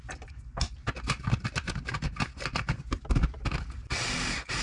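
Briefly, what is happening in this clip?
Plastic clicks and knocks as the lid and motor unit of an electric hand-blender chopper attachment are fitted.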